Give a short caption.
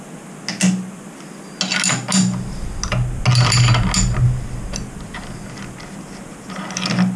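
Steel tools and clamp parts clinking and knocking on a milling machine's rotary table as a clamp is worked with a spanner.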